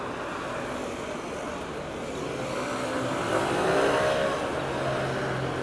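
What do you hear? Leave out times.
Road traffic on a city street.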